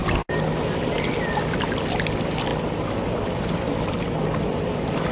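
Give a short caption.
Motorboat engine running steadily under a haze of wind and water noise.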